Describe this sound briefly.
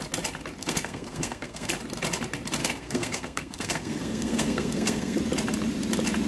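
Sewing machine running for freehand embroidery.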